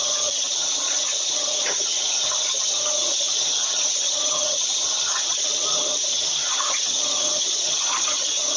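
Top-loading 12 kg washing machine agitating a load of bedding in high water: a steady watery swish with a faint hum and scattered small splashes.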